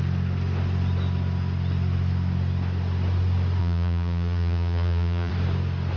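Diesel train engine running steadily, a loud deep drone that holds one pitch throughout.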